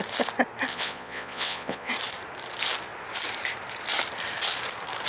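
Dry leaves and twigs crunching and rustling as a person walks and pushes through scrub, in irregular crisp crunches about twice a second.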